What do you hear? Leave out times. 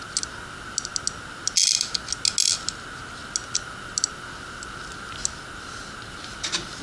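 Small metal brackets clinking and clattering on a wooden tabletop as they are picked up and fitted to an RC jet boat's plastic nozzle housing.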